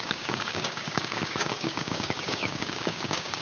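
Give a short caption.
Steady rain pattering on surfaces, a dense spatter of small drop ticks.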